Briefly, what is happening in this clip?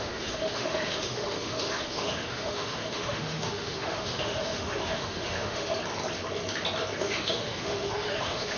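Water trickling and splashing steadily into a small pool, full of quick drips and little splashes, over a faint steady hum.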